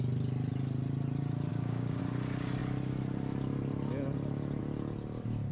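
Motorcycle engine idling steadily, dipping briefly near the end.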